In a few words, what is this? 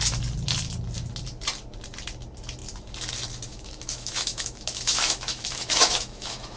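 foil wrapper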